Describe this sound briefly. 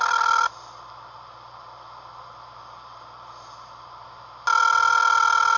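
Telephone ringback tone on a call line.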